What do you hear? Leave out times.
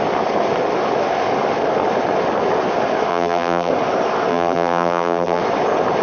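Steady wind rush and running-engine noise from a Suzuki cruiser motorcycle riding at constant speed on a highway, heard from a camera mounted on the bike.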